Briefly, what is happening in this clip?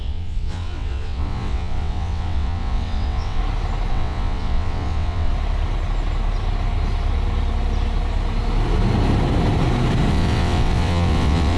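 Scania P410 XT truck's 13-litre six-cylinder diesel running at idle.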